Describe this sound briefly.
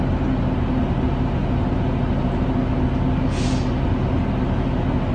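City bus engine and drivetrain heard from inside the passenger cabin as a steady low hum.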